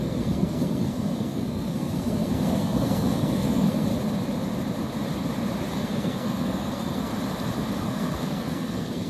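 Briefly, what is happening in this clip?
Small waves breaking and washing up a sandy beach: a steady rushing surf that swells slowly in loudness a couple of times.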